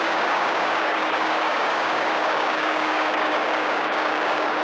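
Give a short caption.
Electric motor and propeller of an RC model airplane in flight: a steady hum with a loud hiss of rushing air.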